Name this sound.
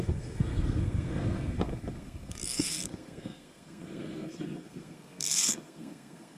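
fishing reel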